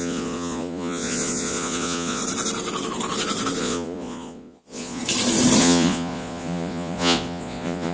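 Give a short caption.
Manual toothbrush scrubbing teeth.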